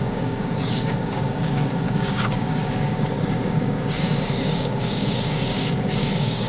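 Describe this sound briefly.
Portable airbrush with built-in mini compressor spraying paint in several short bursts of hiss as the trigger is worked, the later bursts longer, over a steady motor hum.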